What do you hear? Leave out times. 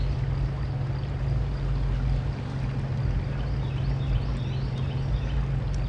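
Steady rushing of a running stream, with faint short chirps repeating high above it.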